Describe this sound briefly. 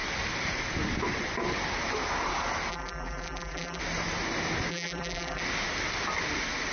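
Long-handled brush scrubbing soapy foam on a truck's rear cargo doors, with water dripping and splashing over a steady low rumble. A few sharp knocks of the brush against the doors stand out.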